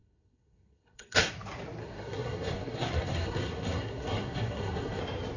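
Genie Excelerator screw-drive garage door opener starting suddenly about a second in, then running steadily with a constant hum as it drives the door on its slow first run: the learning mode after being powered back on.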